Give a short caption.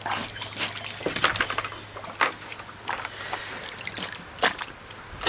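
Water splashing and sloshing in a plastic kiddie pool as a Chesapeake Bay retriever plunges its head under after minnows, in scattered short splashes.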